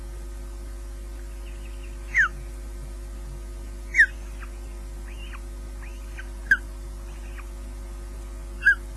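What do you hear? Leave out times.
Ospreys chirping at the nest during a feeding.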